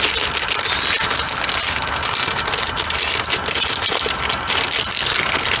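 Plastic packaging crinkling and rustling in the hands, an irregular run of crackles.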